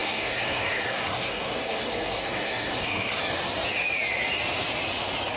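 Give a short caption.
Wild birds calling in a forest, many short chirps and whistles over a steady background hiss.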